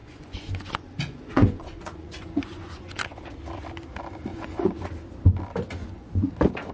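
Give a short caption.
Irregular knocks, clicks and thumps of a person moving through a sailboat's cabin and out through a hatch onto deck, over a faint steady hum.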